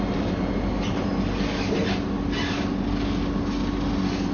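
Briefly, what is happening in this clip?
Singapore MRT train running, heard as a steady electric hum over rail and wheel noise.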